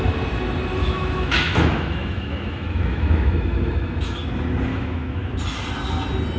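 R160 New York subway train standing at the platform with a steady low rumble. From about five seconds in it starts to pull out, adding a hiss and a steady whine.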